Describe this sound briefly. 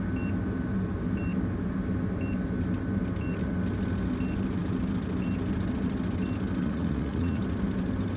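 Liebherr all-terrain mobile crane's diesel engine running steadily.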